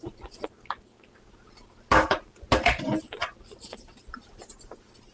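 A seasoning shaker being shaken over crab legs in a plastic bowl: soft scattered ticks and rustles, with a few sharper taps and rattles of the shaker about two to three seconds in.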